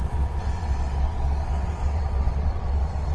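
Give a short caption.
Diesel-hauled grain train running past.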